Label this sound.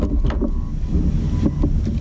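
wind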